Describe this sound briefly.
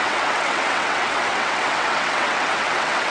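Steady rush of whitewater from Shell Creek tumbling over rocks and cascades in the canyon below Shell Falls, running high with spring snowmelt.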